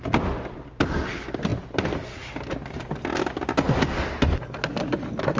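Sharp, irregular clicks and knocks of a car's interior door-sill trim panel being pressed and thumped into its clips by hand and fist.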